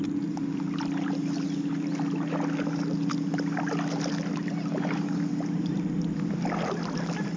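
Kayak paddle strokes: water splashing and dripping off the paddle blades in many small trickles and ticks, with a busier splash about three-quarters of the way through. A steady low hum runs underneath.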